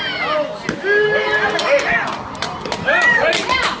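A single sharp smack about a second in, as a pitched baseball reaches the plate, then several spectators shouting and calling out to the batter.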